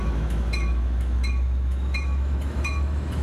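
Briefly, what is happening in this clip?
Trinity Railway Express commuter train arriving at a platform.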